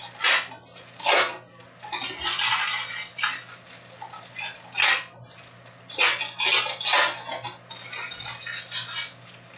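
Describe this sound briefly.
Trading-card pack wrappers crinkling and tearing as packs are opened and the cards are handled: an irregular run of sharp rustles and crackles.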